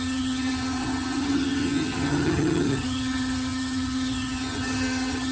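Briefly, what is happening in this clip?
A CNC router's 2.2 kW ER20 spindle running with a steady whine while a 4 mm two-flute end mill drills holes in aluminium plate.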